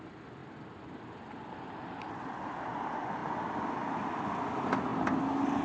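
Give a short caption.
A police patrol car, a Dodge Charger, driving past on a paved road.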